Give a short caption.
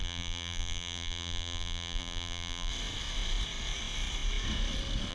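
Zipline trolley's pulley wheels running along the steel cable.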